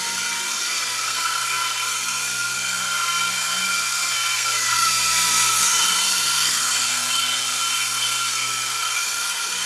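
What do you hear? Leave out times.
Protocol Skyline G-Series three-channel coaxial RC helicopter in flight.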